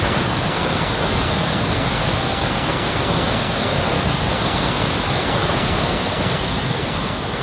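Steady rushing noise, fading out near the end.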